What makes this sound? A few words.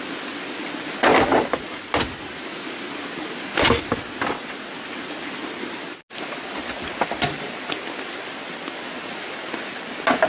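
bamboo knocking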